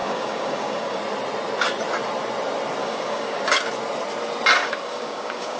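Steady hum of a commercial kitchen's ventilation, with a few short knocks and clatters as a plastic tub and utensils are handled on a stainless-steel counter, the sharpest at about one and a half, three and a half and four and a half seconds in.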